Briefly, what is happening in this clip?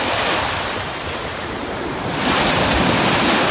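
Small Black Sea waves washing onto a beach.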